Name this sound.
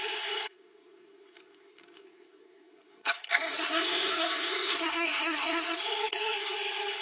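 power tool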